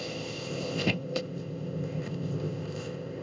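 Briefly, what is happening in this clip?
Steady low hum of a car idling while stopped.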